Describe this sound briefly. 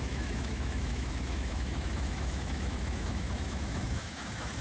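Belt-driven threshing machine running steadily while threshing grain, with the tractor engine that powers it running at a steady speed.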